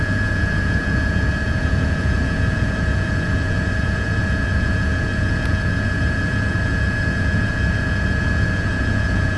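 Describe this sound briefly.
Steady drone of an aircraft in flight: a deep rumble under a constant high whine, without change.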